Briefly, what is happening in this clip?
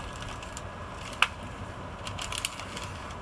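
Cabin noise inside a moving Renfe AVE S-102 (Talgo 350) high-speed train: a steady low rumble and a faint steady hum, with scattered sharp clicks and rattles.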